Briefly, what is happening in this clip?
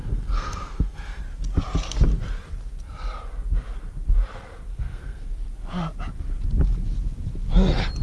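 A climber's heavy, labored breathing.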